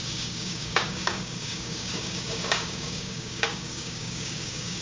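Cubed pork sizzling in a frying pan over high heat, already browned, stirred with a utensil that knocks against the pan four times. A steady low hum runs underneath.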